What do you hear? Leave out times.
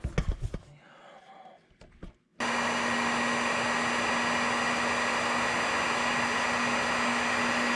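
Scattered clicks and clacks of hand tools working a wire splice.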